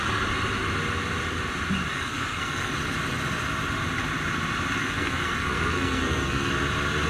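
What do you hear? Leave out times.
Motorcycle engine heard from on the bike while riding, its pitch rising again and again as it accelerates, over a steady rush of wind and road noise.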